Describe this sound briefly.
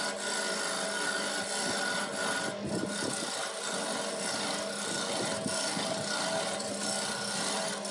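Wood lathe turning a wood blank while a hand-held turning tool cuts into the spinning wood, a continuous rough scraping with small irregular clicks and a steady hum underneath.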